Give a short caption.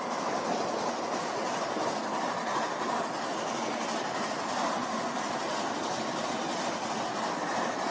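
Live-steam 4-4-2 Atlantic ride-on train running along its track, heard from on board: a steady rush of wheels rolling on the rails.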